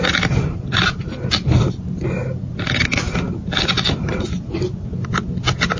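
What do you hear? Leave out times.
Seal-carving knife cutting characters into a red seal stone.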